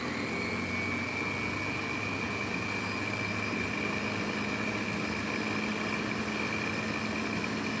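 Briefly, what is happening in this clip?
Ninja countertop blender motor running, pureeing cooked cauliflower with mascarpone and cream.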